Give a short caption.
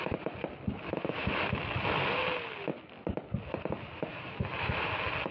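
Aerial fireworks going off in quick succession: many sharp bangs of shells launching and bursting, with stretches of crackling between them.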